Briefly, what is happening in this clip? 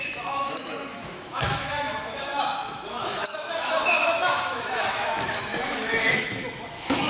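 Basketball being dribbled and bounced on a gym court, with short high-pitched sneaker squeaks and indistinct players' voices and shouts, all echoing in a large hall.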